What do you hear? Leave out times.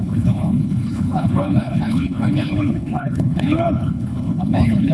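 Players' voices calling out, unintelligible, over a steady low rumble.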